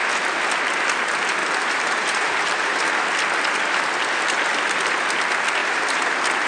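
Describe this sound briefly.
Long, steady applause from a large audience clapping.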